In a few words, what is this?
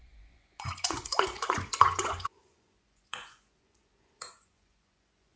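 fork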